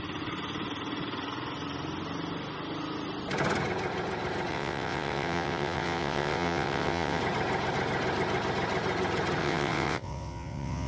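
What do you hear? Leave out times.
A vehicle engine running, edited in over the toys. It cuts abruptly several times between a loud, rough stretch and a steady low idling hum.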